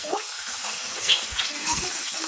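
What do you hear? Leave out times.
Slit long green chillies frying in hot oil: a steady sizzle with scattered crackles and a few pops.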